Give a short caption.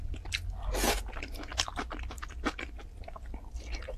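Close-miked mouth sounds of a person eating: chewing and biting with many irregular clicks and crunches, over a steady low hum.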